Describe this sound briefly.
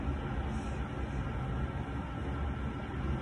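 Steady low background hum of room noise, with no distinct event.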